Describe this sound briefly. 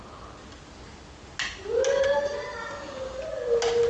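Wall switches clicking as room lights are switched off, about seven sharp clicks spaced unevenly.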